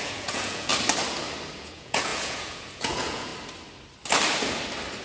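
Badminton rackets striking a shuttlecock during a rally: a string of sharp hits, about one a second, each echoing in a large sports hall.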